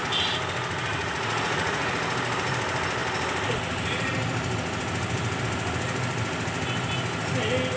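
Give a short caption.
A diesel engine running steadily, such as a tractor pulling a procession float, with people's voices mixed in.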